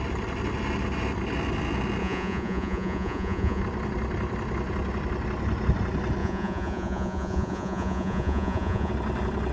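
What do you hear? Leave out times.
Heavy truck's diesel engine running at low speed as the tanker semi-trailer rig is driven slowly through a manoeuvre, growing gradually louder as it comes closer.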